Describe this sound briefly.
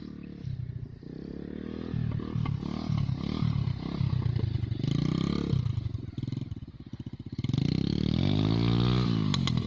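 Small 125 cc dirt bike engine being ridden, revving up and falling back again several times.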